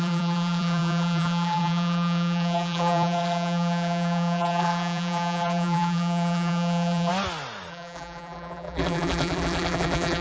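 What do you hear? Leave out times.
Echo CS-4510 two-stroke chainsaw bucking conifer logs at full throttle, its pitch dipping and recovering several times as the chain loads up in the cut.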